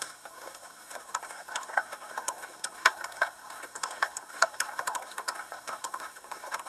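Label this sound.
hand tools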